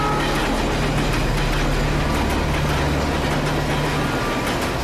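Passenger train passing close by, its wheels running on the rails with a steady, even noise.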